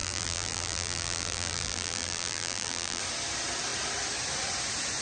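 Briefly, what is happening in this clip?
WashBot Transformer 3XM in-bay car wash gantry spraying water and foam from its nozzles onto a car: a loud, steady hiss.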